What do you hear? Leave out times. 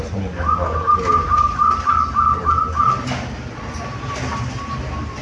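Zebra dove (perkutut) cooing.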